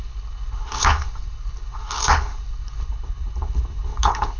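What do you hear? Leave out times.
Chef's knife slicing a peeled carrot into rounds on a wooden cutting board.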